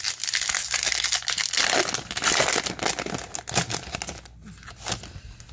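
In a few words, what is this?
card pack wrapper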